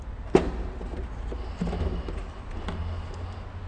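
A screwdriver prying a plastic headlight lens off its glued housing: one sharp click about half a second in, then a few faint knocks and scrapes over a steady low rumble.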